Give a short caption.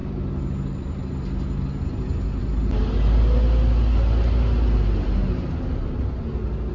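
Bus engine heard from inside the passenger saloon, with a heavy low rumble. It runs steadily.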